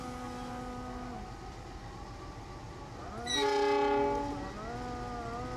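CC 206 diesel-electric locomotive running as it approaches. About three seconds in it sounds one horn blast, a chord of several notes lasting just over a second, which is the loudest sound.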